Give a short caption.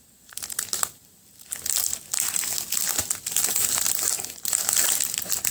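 Plastic candy-bar wrapper crinkling and tearing as it is pulled open by hand, in irregular bursts of rustling.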